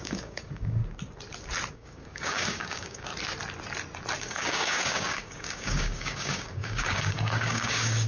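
Parcel packaging crinkling and rustling as it is unboxed, in several bursts with small clicks in between.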